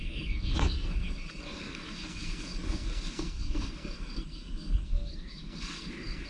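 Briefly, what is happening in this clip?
Outdoor ambience.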